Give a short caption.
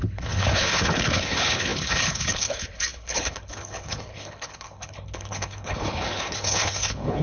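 Bursts of rustling and clatter from dishes being moved about and handled, over a steady low hum.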